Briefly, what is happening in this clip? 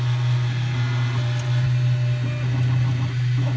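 Desktop FDM 3D printer printing.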